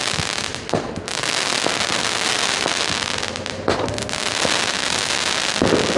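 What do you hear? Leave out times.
Tropic TB62 firework firing. A long rushing hiss of launching shots comes first, broken by short pauses.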